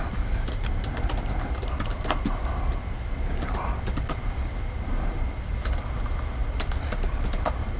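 Typing on a computer keyboard in quick bursts of key clicks with short pauses between, a few keystrokes sharper than the rest.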